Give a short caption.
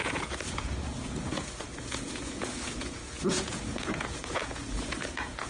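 Puppies shuffling and scrambling about in dry straw bedding.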